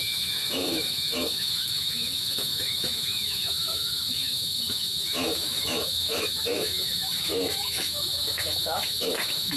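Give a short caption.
Steady high-pitched drone of crickets or other insects.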